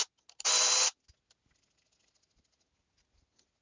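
Milwaukee cordless electric ratchet running in short bursts, backing out the bolt of a valve spring compressor to release the compressed valve spring. One run stops just after the start, a second half-second burst follows about a second in, then it goes quiet.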